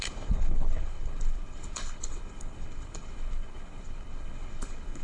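Computer mouse click and keyboard keystrokes: a sharp click near the start, then scattered single key taps as a name is typed.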